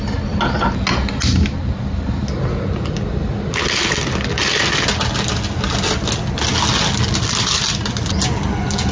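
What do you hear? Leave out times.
Water poured and sloshing into a steel cooking pot on a gas stove, with a few clinks of the pot and utensils against the stove.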